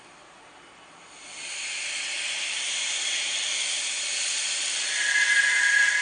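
A hissing noise from a horror drama's soundtrack swells in about a second in and holds steady, with a high, steady eerie tone joining about four and a half seconds in.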